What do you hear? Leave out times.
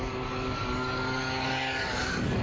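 Motorcycle engine running at a steady road speed, with wind rushing over the microphone.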